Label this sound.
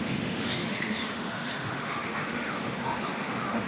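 birds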